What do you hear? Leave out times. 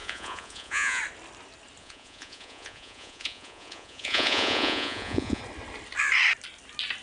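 A flock of house crows cawing, many short calls overlapping and repeating.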